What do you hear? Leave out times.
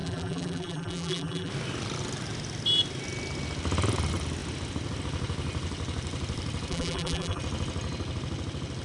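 Step-through motorbike engine running amid street traffic.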